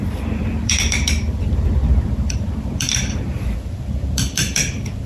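Metal spoon clinking and scraping against a drinking glass while spreading biscuit crumbs in it: small clusters of light clinks about a second in, around three seconds, and again after four seconds.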